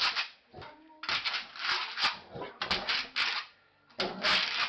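Boxer dog's front paws scrabbling and scratching against a wall in several bursts, with sharp claw clicks.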